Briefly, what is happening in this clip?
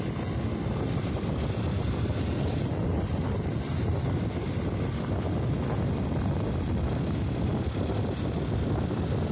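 Motorbike running at a steady pace while riding, with wind noise rumbling on the microphone.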